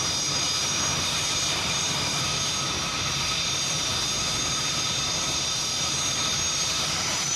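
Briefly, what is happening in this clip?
Learjet 45's twin rear-mounted Honeywell TFE731 turbofans running at idle: a steady high whine over a low rumble.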